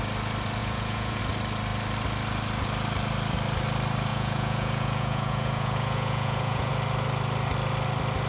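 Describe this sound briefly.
IWATA SUE-152P engine compressor running. A Robin EY20 single-cylinder petrol engine belt-drives a single-cylinder compressor pump, with a fast, even, pulsing beat.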